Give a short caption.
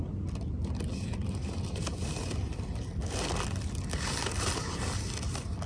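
Soft crinkling and rustling of a plastic packet being handled and poked with a plain needle that fails to pop it.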